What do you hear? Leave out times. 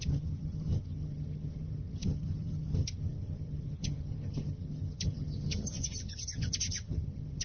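Hummingbird wings humming as a steady low buzz.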